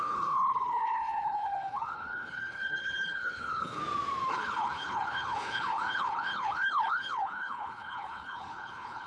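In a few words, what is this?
siren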